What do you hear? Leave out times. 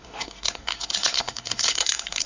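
A foil trading-card pack being torn open by hand. Scattered light rustles and clicks come first.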